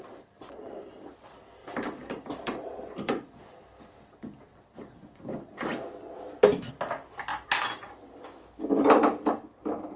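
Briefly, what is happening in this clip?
Heavy steel lathe chucks clanking and scraping as one is lifted off the lathe spindle nose and a small four-jaw chuck is fitted and tightened on, with irregular metal knocks and clunks.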